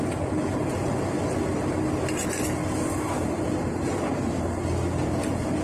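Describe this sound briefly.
Steady loud rumbling background noise with a faint steady hum.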